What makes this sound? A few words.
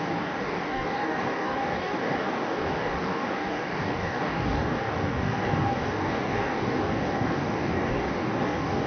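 electric locomotive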